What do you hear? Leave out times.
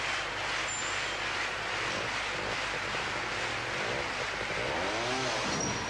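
Two-stroke trials motorcycle engine revving up and down in short bursts as it climbs steep obstacles, over the steady noise of an indoor hall.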